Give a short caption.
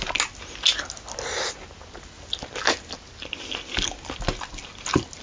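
Close-miked chewing of a mouthful of chicken curry and rice eaten by hand: wet mouth sounds with many short clicks and crunches.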